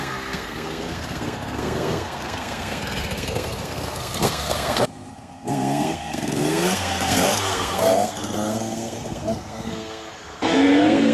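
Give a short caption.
Dirt bike engines revving, rising and falling in pitch again and again as the throttle is worked.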